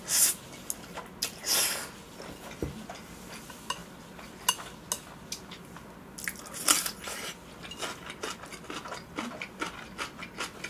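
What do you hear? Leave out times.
Close-miked eating sounds of Chapagetti jjajang instant noodles: a string of wet chewing and mouth clicks, with several louder slurps.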